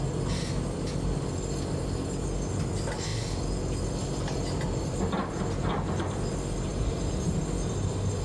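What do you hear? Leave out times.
Tower crane machinery running, heard inside the operator's cab: a steady mechanical drone with whining tones layered over it, and a few faint knocks.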